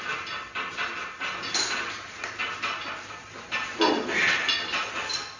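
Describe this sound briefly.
Light knocks, bumps and rustling as a person climbs a steel power rack and hooks their legs over its padded roller to hang upside down.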